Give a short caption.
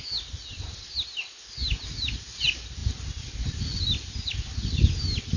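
Birds chirping: many short, high chirps, each falling in pitch, repeating throughout over a gusty low rumble of wind on the microphone.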